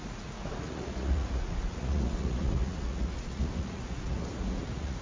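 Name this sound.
thunderstorm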